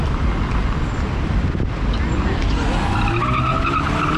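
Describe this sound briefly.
Steady city traffic noise: cars and taxis driving past on a cobbled road, with a low rumble throughout.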